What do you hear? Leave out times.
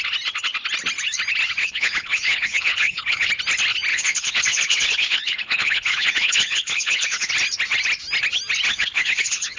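Yellow-vented bulbuls calling and chattering continuously in a dense chorus of overlapping bubbly calls: a bird-lure track for catching this species.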